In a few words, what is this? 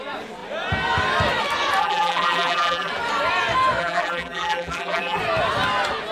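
crowd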